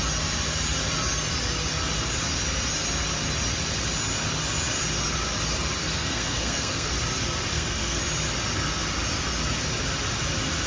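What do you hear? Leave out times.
Hand-held angle grinder grinding down welds on steel plate, a steady high whine that wavers as the disc bears on the metal.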